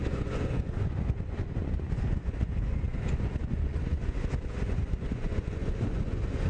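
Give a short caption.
Off-road motorcycle engine running while riding, with a continuous rumble.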